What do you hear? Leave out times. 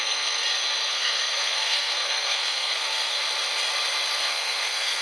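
H0 scale model BNSF diesel locomotives (SD40-2 and GE AC4400 models) and hopper cars running along the track: a steady, high-pitched mechanical whirring from the motors and wheels on the rails, with little bass.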